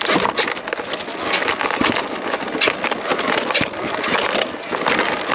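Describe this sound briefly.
Talaria Sting electric dirt bike being ridden off-road: a continuous noisy rush from the tyres and chassis over rough ground, broken by many sharp clicks and knocks.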